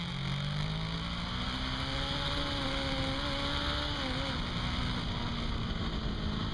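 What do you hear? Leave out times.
Honda CB500 motorcycle engine heard from onboard, its pitch rising and falling repeatedly as the rider rolls the throttle on and off through the bends, over a steady rush of wind on the microphone.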